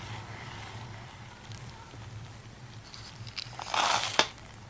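Sliced almonds poured from a bowl into a small enamel saucepan of bubbling butter-sugar mixture: a brief rustling clatter about three and a half seconds in, ending with a sharp tap. Faint fizzing of the simmering mixture underneath.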